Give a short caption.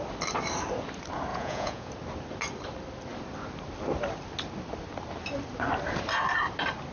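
Chopsticks clicking and scraping against a bowl of chicken noodles, with chewing between the clicks.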